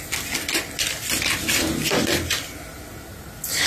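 Oracle cards being shuffled and handled by hand: a few faint, scattered card taps and flicks, the loudest a pair about two seconds in.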